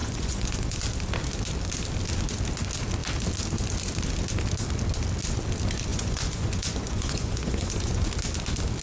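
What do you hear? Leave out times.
Wood fire crackling.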